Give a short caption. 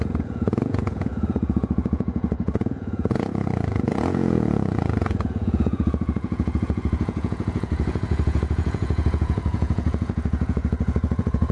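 Honda FMX 650's single-cylinder engine idling through a LeoVince X3 aftermarket silencer with a steady, even pulse.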